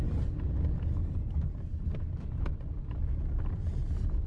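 Low steady rumble of a car rolling slowly along a dirt track, heard from inside the cabin, with scattered light clicks and ticks over it.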